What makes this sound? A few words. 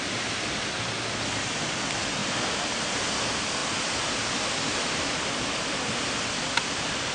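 waterfall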